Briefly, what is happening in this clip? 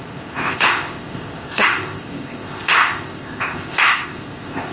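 Knife slicing a banana on a plastic cutting board, with a sharp knock each time the blade meets the board.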